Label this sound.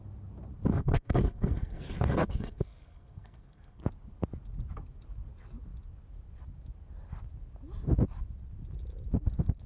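movement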